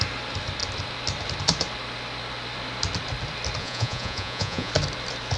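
Computer keyboard typing: faint, irregular runs of key clicks as a short phrase is typed, over a faint steady low hum.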